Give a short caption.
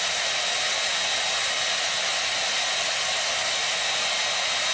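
A few brief, separate noises.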